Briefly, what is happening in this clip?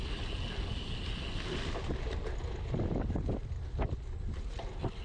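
Wind buffeting the microphone of a bike-mounted camera, with the rattle and knocks of a cyclocross bike jolting over a bumpy grass course.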